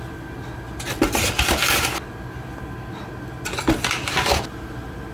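Metal spoon lightly clicking and scraping as tablespoons of cornstarch are scooped and tipped into a saucepan of milk: two short bursts, about a second in and again near four seconds.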